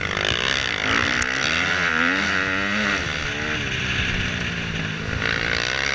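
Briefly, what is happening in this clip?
KTM 250 dirt bike engine being ridden hard, its pitch climbing and dropping again and again with throttle and gear changes.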